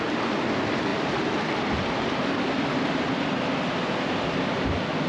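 Waterfall rushing: a steady, even noise of falling water that cuts off suddenly near the end.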